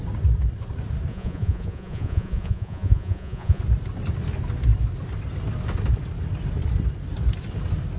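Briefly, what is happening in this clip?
Cabin noise of a vehicle driving on a rough dirt track: a steady low rumble of engine and tyres, broken by frequent knocks from the bumps.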